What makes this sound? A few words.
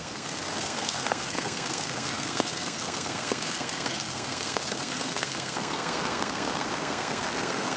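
rain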